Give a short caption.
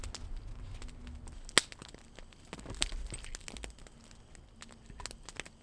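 Wood campfire crackling, with scattered sharp pops and snaps at irregular intervals.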